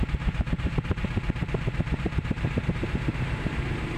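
Exhaust of a Suzuki Carry Futura pickup at idle, puffing from the tailpipe in rapid, uneven pulses, with some beats much stronger than others and a steadier run near the end. The engine runs rough and shakes, as if one cylinder's ignition is not working.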